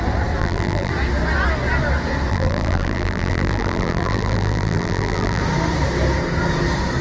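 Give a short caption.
Steady low rumbling noise with indistinct voices mixed in.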